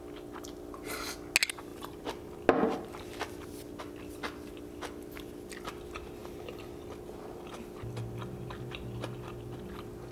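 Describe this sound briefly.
Close-up chewing and biting of mouthfuls of kimchi fried rice: a run of small wet mouth clicks with a few louder clicks, over a steady faint hum.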